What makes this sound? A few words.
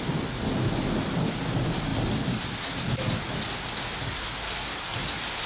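thunderstorm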